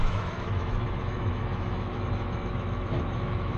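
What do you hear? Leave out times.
Tractor engine running steadily while the grain cart's hydraulic auger folds down into transport position.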